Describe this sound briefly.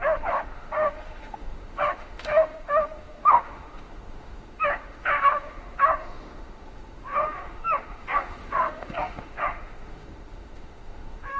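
Beagles baying on a rabbit's trail: runs of short, pitched barks coming in clusters with brief gaps, the sound of the pack running a fresh rabbit.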